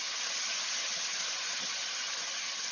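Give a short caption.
Chicken, jalapeño and green onion sizzling steadily in a hot nonstick frying pan as they are stir-fried with a spatula.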